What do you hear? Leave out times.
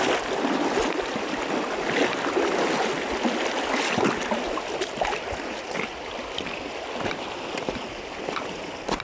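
A steady rush of running water and wind by a river, with many small irregular clicks and rustles through it.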